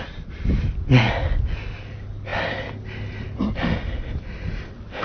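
A person's short, breathy gasps and sighs, about five of them spread through, the loudest right at the start.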